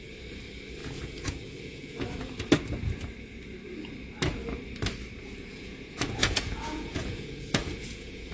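Scattered light clicks and taps of tongs setting chicken wings into a styrofoam takeout container, a dozen or so irregular knocks over a quiet room.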